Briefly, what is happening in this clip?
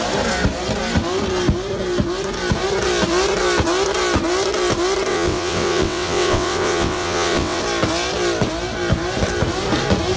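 Car engines revving hard and repeatedly during street burnouts, the pitch rising and falling, with some tyre squeal.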